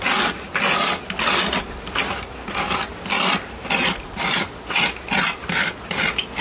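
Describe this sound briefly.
A cleaver blade scraping the soot-blackened skin of smoked cured pork, cleaning it over a basin of water.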